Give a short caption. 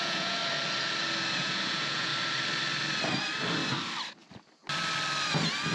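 Cordless DeWalt drill boring into a corrugated steel roofing panel.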